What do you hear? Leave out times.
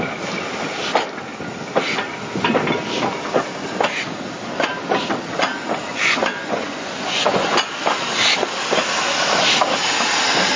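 Victorian Railways K class 2-8-0 steam locomotive running under steam on a test run after overhaul.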